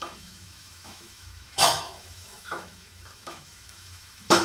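A wooden spatula stirs and scrapes a thick tomato-onion masala frying in a non-stick pan, under a faint sizzle. Several strokes stand out; the loudest comes about two seconds in, and two more come close together near the end.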